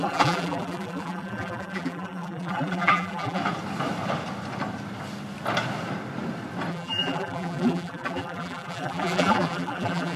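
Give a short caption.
Caterpillar excavator with a claw bucket demolishing a building.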